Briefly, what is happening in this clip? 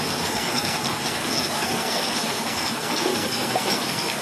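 Outdoor lakeside ambience: a steady hiss with a continuous high-pitched, rapidly pulsing chirr running underneath, and no distinct calls or knocks.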